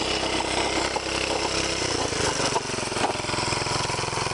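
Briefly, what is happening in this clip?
1949 Bready walk-behind tractor's engine running steadily while it pulls a disc harrow through soil.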